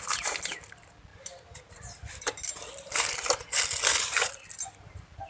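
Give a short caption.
Plastic bottle pot and crinkly snack-packet lining rustling and crackling in irregular bursts as hands press soil and a croton cutting into it.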